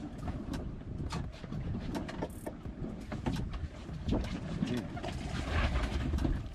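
Wind buffeting the microphone aboard a small boat, with scattered knocks and clicks. Near the end a halibut thrashes and splashes at the surface as it is gaffed beside the hull.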